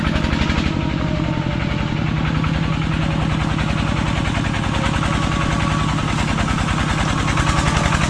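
A vehicle engine running steadily, with a rapid, even pulse from its firing.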